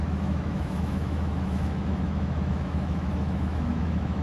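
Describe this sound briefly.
Steady low hum with an even wash of background noise, unchanging throughout; no distinct event stands out.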